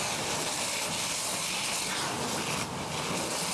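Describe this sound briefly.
Fire hose spraying water onto a burning car.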